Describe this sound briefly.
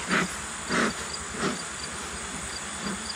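Bee smoker's bellows being squeezed, giving short breathy puffs of air.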